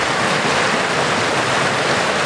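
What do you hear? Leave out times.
A woodland stream in flood, its muddy water rushing hard over rocks and small cascades in a steady, loud rush.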